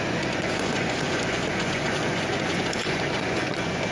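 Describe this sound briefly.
Red Sea Max 130D all-in-one reef aquarium running: a low steady pump hum under a rush of circulating water and bubbles, with scattered sharp ticks.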